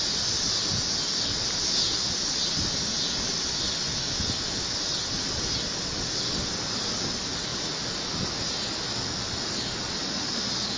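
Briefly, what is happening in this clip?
Insects chirring.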